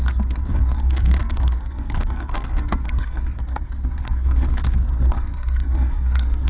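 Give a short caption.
Mountain bike riding down a rocky, gravelly trail: tyres rolling over stones and the bike rattling with many quick knocks over the bumps, under a steady low wind rumble on the camera microphone.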